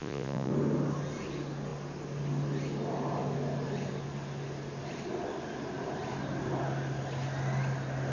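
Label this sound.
vehicle engine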